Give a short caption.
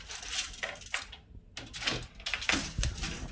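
Steel tape measure being handled against a wooden wardrobe panel: the blade scrapes and rattles in short irregular bursts, with a few sharp clicks.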